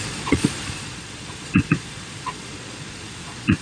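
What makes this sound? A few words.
clicks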